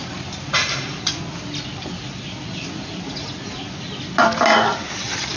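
Pieces of sliced pork skin handled and shifted on a woven bamboo tray: a few faint clicks, then two loud clattering knocks close together about four seconds in.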